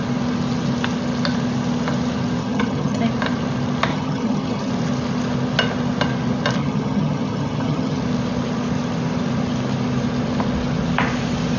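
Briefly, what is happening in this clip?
Chayote strips and chicken sizzling in a nonstick frying pan as a wooden spatula stirs them, with scattered sharp clicks of the spatula against the pan.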